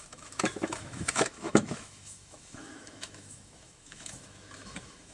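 Light clicks and knocks of metal parts being handled as the string trimmer's gearbox head is slid back onto the shaft tube. These come mostly in the first two seconds, followed by faint handling noise as a hex key is brought to the clamp bolt.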